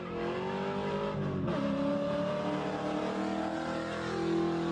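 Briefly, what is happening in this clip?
Ford Mustang (SN95) doing a burnout: the engine is held at high revs with the rear tires spinning and smoking on the asphalt.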